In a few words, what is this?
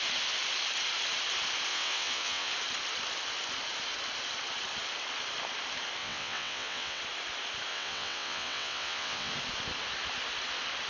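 waterfall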